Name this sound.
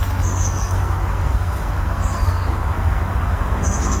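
birds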